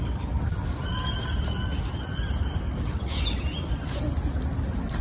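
Outdoor ambience: small birds chirping faintly over a steady low rumble, with a few sharp clicks, the loudest one under a second in.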